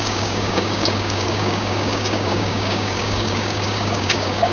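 Prawns and their masala sizzling steadily in hot oil on a flat tawa, with a few light clicks and taps as the prawns are lifted off the pan.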